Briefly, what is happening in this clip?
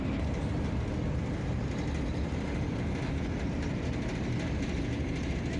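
Eagle Crusher 500-05 CV impact crusher plant running, a steady, loud rattle and hum of the machine with crushed rock riding its conveyor belt.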